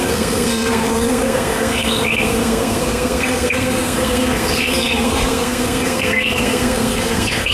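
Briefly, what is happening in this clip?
Honey bees buzzing around the hive entrances, a steady low hum, with short high chirps scattered through.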